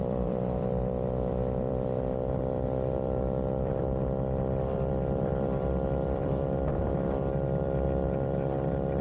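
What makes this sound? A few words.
scooter engine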